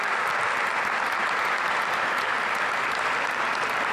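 An audience applauding at a steady level, many hands clapping together.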